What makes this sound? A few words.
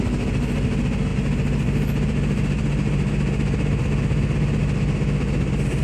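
ship engine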